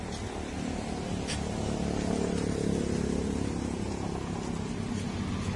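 Motor vehicle engine running with road noise while travelling along a street. The engine note grows a little louder about two seconds in.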